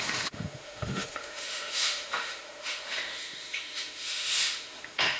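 A pan of tomato sauce with baccalà simmering on a gas hob, a steady low bubbling hiss that stops abruptly under half a second in. After that come a few soft hisses and one sharp knock of kitchenware about five seconds in.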